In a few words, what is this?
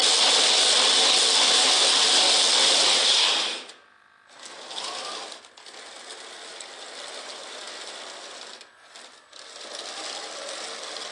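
RC vehicle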